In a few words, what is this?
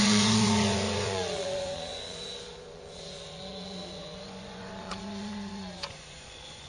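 model airplane engine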